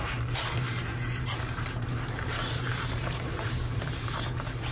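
Soft, faint rustling of a flour tortilla being folded and rolled into a wrap by hand on a wooden cutting board, over a steady low hum.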